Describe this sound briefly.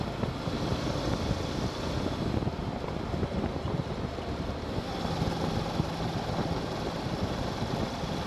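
Motorcycle engine running under way as the bike speeds up to road speed, mixed with a steady rush of wind over the microphone.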